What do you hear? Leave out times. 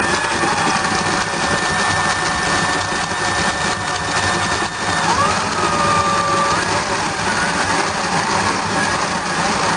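Plastic K'nex model engine and gearbox being turned by a motor, its pieces clattering steadily over a high motor whine.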